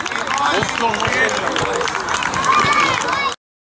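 Outdoor chatter and shouts of young children's voices, with scattered sharp knocks. The sound cuts off suddenly near the end.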